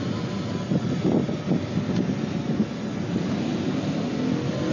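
Motorcycles and police cars of a convoy running past with a steady mixed engine noise, louder at moments between one and three seconds in. Near the end an engine's pitch rises as it speeds up.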